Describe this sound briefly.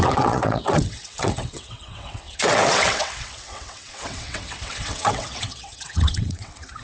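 Lake water splashing and pouring off a net fish trap as it is hauled up on its rope beside a rowboat, in several separate bursts.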